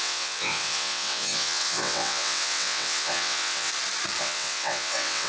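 Diced mushrooms, onion and red pepper sizzling in a stainless sauté pan on a gas hob while being stirred with a spatula: a steady hiss with a few scattered scrapes and knocks of the spatula against the pan.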